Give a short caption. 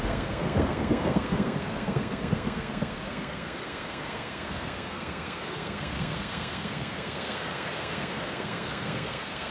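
Thunderstorm: steady rain with rolling thunder.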